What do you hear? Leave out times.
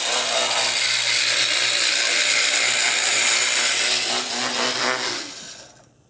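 HO-scale brass model steam locomotive (Canadian Pacific 4-4-4 Jubilee) running on its track: the steady whirring of its electric motor and gears, loud and close.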